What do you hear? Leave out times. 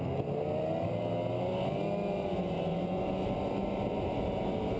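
Polaris 550 snowmobile's two-stroke engine running under way, heard from onboard the sled.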